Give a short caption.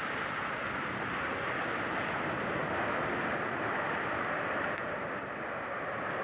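A Boeing 777-300ER's GE90 jet engines, heard as a broad roar as the airliner lands and rolls along the runway.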